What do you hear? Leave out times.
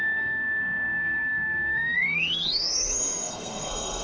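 Model jet's turbine whining at a steady pitch.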